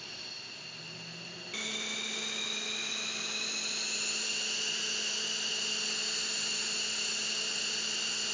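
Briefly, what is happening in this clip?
F-15E Strike Eagle jet turbines running with a steady high-pitched whine.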